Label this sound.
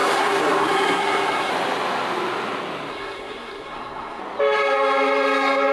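minibus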